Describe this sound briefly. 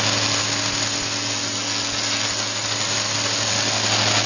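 Kärcher K3.550 electric pressure washer running under pressure, its rotating dirt-blaster jet hissing hard against a stone patio slab over the steady hum of the motor and pump.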